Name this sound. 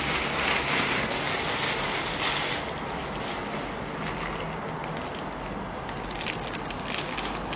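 plastic packaging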